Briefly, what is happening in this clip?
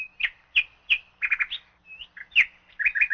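A bird chirping in a quick series of sharp, high chirps, ending in a rapid run of four notes.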